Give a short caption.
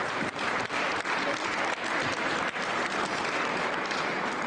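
Audience applauding: sustained clapping from many hands.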